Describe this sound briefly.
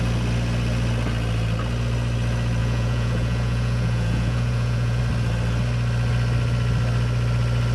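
Small crawler dozer's engine running steadily as the machine travels.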